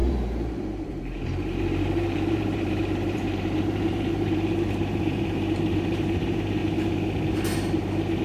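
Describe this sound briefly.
Denyo engine-driven welding generator starting up.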